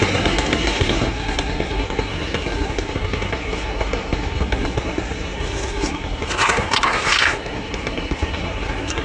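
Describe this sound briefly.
Small two-stroke engine of a gas-powered concrete cut-off saw running steadily at idle, with a few brief louder bursts.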